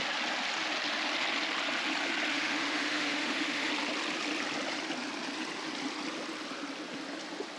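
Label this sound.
stream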